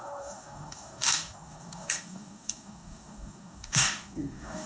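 Three sharp cracks or knocks, about a second in, about a second later, and the loudest a little past three and a half seconds in.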